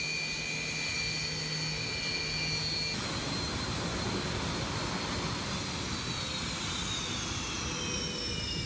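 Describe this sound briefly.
Military jet engines with a steady high whine over a noisy rush, across several spliced shots. In two of the shots the whine glides down in pitch.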